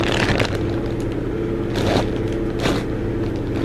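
A bag being handled, rustling and crinkling in short bursts: at the start, about two seconds in and again about a second later, over a steady low hum.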